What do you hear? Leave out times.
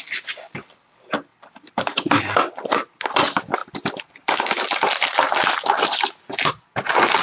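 Panini Spectra football card box being opened and its foil-wrapped packs handled: irregular bursts of crinkling and tearing.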